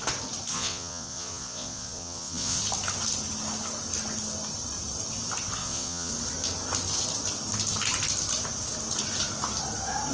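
Water running from a garden hose, pouring onto a person's head and body and splashing on the ground: a steady hiss with scattered small splashes.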